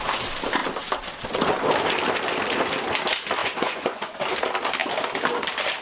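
Spice jars and bottles clattering and clinking against each other as a kitchen drawer full of them is tipped out into a plastic trash bag. The clatter dies away about five and a half seconds in.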